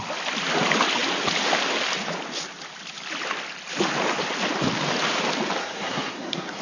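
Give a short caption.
Small waves washing in and out on a sandy shore in a steady hiss that rises and falls.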